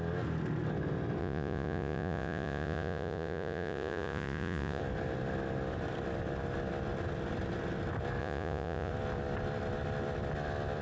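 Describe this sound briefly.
Motorcycle engine running steadily on the move.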